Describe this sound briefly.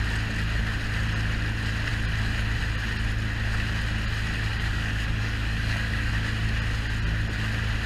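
Tender boat running at steady speed: its engine drones evenly under a constant rush and splash of water along the hull.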